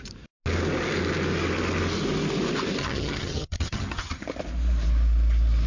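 Skateboard wheels rolling on concrete, a loud steady rolling noise that cuts off suddenly. Then a heavy low rumble of hands handling the camcorder and its microphone.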